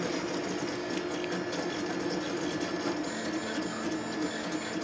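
3D printer running a high-speed print: its LDO stepper motors whine and buzz as the print head darts back and forth. The tone jumps from one pitch to another with each change of move.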